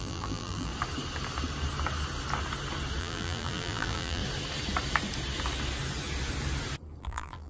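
Carbonated water poured from a bottle over ice in a glass: a steady pouring hiss with fizzing and crackling ice. It cuts off sharply about seven seconds in, leaving quieter fizzing with a few small clicks.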